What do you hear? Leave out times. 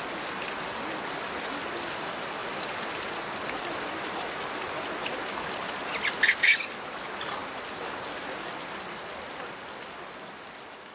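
Steady rush of running water.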